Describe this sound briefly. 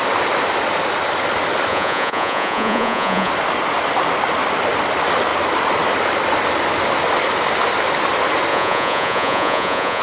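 Wild river flowing: a steady, even rush of water.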